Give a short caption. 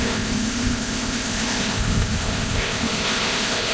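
FPV drone's electric motors and propellers humming steadily, heard from the onboard camera with wind on the microphone.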